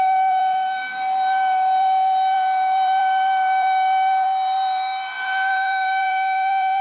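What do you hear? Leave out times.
Federal Signal 2001-130 electromechanical outdoor warning siren sounding its steady Alert tone. The pitch holds level throughout.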